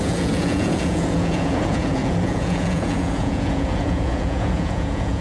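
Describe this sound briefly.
Diesel locomotive engine running as the locomotive and a covered hopper car roll along the track, with wheel and rail noise.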